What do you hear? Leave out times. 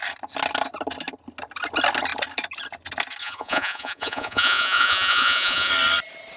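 Metal clanking and scraping as a steel exhaust muffler is worked into place under a Land Rover Discovery 3, with many irregular knocks.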